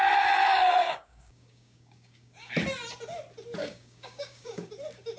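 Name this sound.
goat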